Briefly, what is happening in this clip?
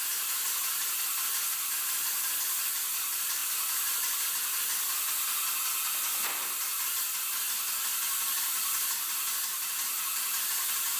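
A machine running steadily with a fast mechanical rattling buzz that holds the same level throughout.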